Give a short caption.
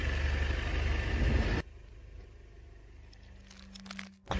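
A car tyre rolling slowly over objects and crushing them: a low rumble from the car with sharp cracks and pops as the items give way.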